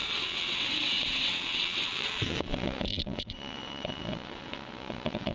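Haas Super Mini Mill 2 automatic tool changer cycling forward to the next tool pocket: a steady hiss for about two and a half seconds, then a quick run of clunks and clicks, with a brief thin tone and a few more light clicks toward the end.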